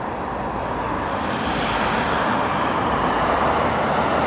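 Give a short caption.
Road traffic heard from a distance: a steady hiss of tyres and engines from passing cars, swelling and easing off a few times.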